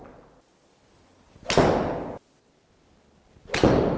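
Golf club striking balls off a hitting mat: two sharp cracks about two seconds apart, one near the middle and one near the end, each dying away over about half a second.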